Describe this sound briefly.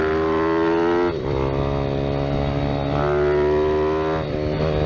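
Onboard sound of a pitbike's small single-cylinder engine at track pace, its revs climbing and falling again and again.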